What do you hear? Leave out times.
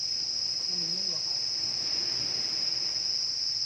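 Steady high-pitched drone of an insect chorus.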